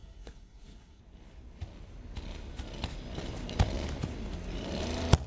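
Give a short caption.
A football kicked back and forth on a grass lawn.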